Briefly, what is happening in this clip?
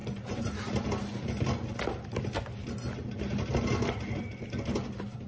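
Paper towel dabbing and rubbing on raw chicken skin, soft patting and rustling at irregular moments, over a steady low hum.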